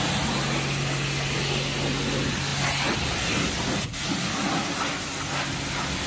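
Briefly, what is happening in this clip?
Car-wash pressure wand spraying water, a loud steady hiss.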